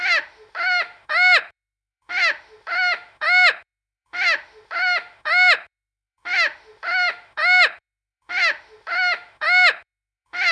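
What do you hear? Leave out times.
Crow cawing.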